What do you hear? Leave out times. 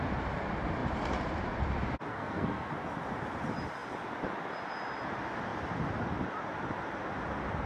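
Steady road traffic on a busy multi-lane city street heard from above.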